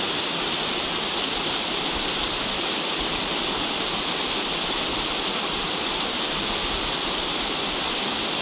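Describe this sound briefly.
Small waterfall cascading into a pool of a mountain torrent: a steady, unbroken rush of falling water.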